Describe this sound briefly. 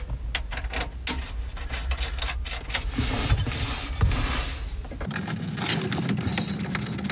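Scattered small clicks, taps and light rattles of hand work at an old pickup's dashboard: screws being taken out and parts handled around the instrument cluster.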